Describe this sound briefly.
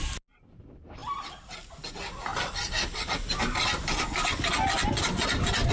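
Quick, dense scraping or rasping strokes that fade in after a brief silence and grow louder.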